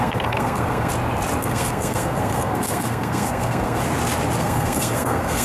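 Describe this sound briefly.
Siberian husky puppy digging in gravel and soil with its front paws: a run of quick scratching, scuffing strokes.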